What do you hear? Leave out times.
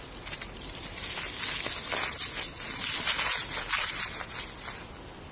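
A thin plastic dog-waste bag crinkling as it is handled in a jeans pocket.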